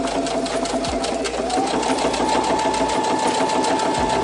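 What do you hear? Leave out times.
Electric computerized sewing machine stitching steadily with a zipper foot, topstitching close to the edge along a zipper on oilcloth: a rapid even needle clatter over a motor whine.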